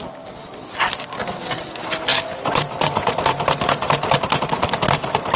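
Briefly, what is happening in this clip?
A small wood fire under a kettle being fanned with a piece of cardboard, giving sharp clacks and crackles.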